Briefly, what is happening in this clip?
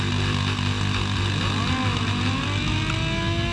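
V-twin cruiser motorcycles revving hard during burnouts, engines held at high revs with the rear tyres spinning.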